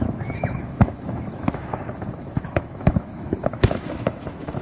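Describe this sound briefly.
Fireworks going off: a rapid, irregular run of bangs and crackling pops.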